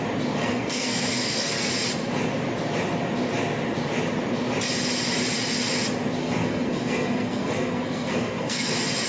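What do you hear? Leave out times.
YHM CF-303 CNC spring coiling machine running over a steady hum, with fine medical wire feeding through its coiling tools. It goes in a regular cycle.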